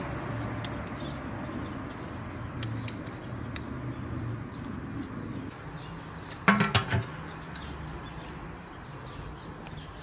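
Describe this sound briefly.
A steady rushing noise with a low hum and a single ringing clank.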